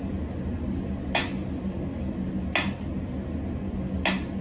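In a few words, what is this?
metronome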